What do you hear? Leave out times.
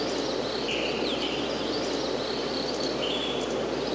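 Outdoor nature ambience.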